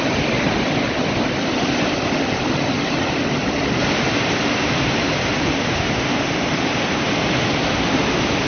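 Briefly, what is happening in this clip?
A steady, deep rush of wind buffeting the microphone, mixed with the wash of breaking surf.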